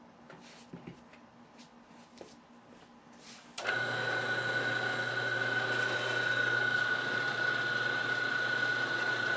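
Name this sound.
bandsaw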